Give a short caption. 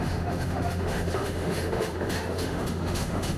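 Heavy diesel engine of construction machinery running steadily.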